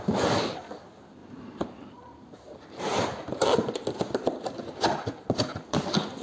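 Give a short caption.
Cardboard box handled on a workbench: rustling and scraping as it is turned, a short lull.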